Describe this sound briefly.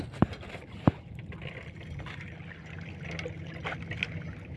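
Fishing boat's engine running with a steady low hum while a floating gill net is hauled in over a net-hauler drum, the wet net swishing and dripping.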